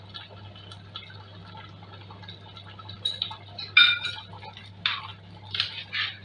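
Metal spoon stirring thick soup in a stainless steel pot, with several sharp clinks against the pot, the loudest about four seconds in. A faint low hum runs underneath.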